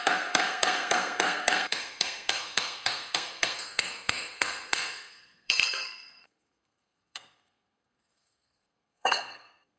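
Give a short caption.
Sheet steel being hammered on a stake.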